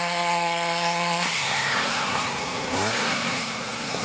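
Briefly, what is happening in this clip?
Small walk-behind snow sweeper's two-stroke engine running at high revs while its rotary brush sweeps snow.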